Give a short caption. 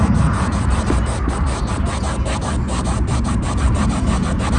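Microfiber towel scrubbing a plastic bumper trim piece, wet with isopropyl alcohol to rub off leftover paint drips: a steady rubbing.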